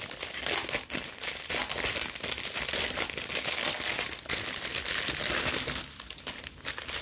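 Small plastic packets of diamond-painting rhinestones crinkling and rustling as they are handled, a dense run of crackles that thins out near the end.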